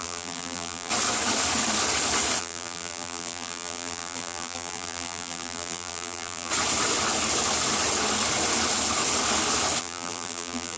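Bathtub tap running steadily into the tub.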